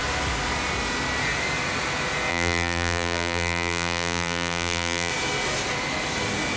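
Woodmaster automatic tool-change CNC router spindle machining a solid-wood panel, a steady high whine over the rush of the cutting.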